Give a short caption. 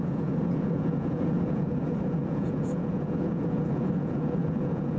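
Steady cabin noise of an Airbus A380 at cruise, heard from a window seat over the wing: rushing airflow and engine drone with a steady hum tone, unchanging throughout.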